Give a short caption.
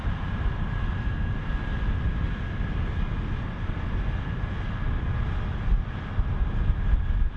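Claas Lexion 8900 combine harvester running.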